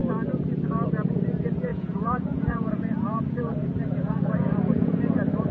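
Indistinct chatter of several people talking at a distance, over a steady low mechanical hum.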